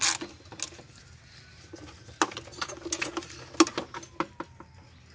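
A gloved hand rubbing and handling a ribbed plastic engine intake hose: light scratching with a few scattered clicks, over a faint low hum.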